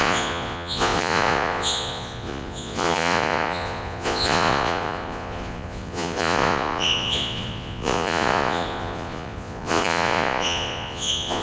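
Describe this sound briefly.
Squash ball struck back and forth by rackets and bouncing off the court walls in a rally.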